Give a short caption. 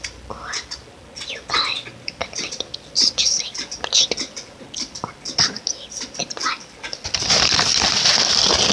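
A young girl whispering in short hissy bursts, close to the microphone.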